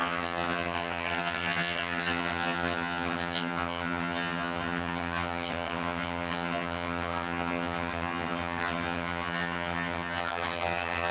Belfast, UK - Belfast City Hall
Recording of pedestrians and little amount of vehicle traffic in the area. This is five days after the new Lockdown 2 in Belfast started.
21 October 2020, 19:42